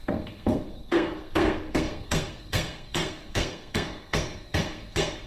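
Hammer blows on white-hot metal on an anvil, a steady run of about a dozen strikes at roughly two and a half a second, stopping about four and a half seconds in: forge welding, the blows joining the pieces at welding heat.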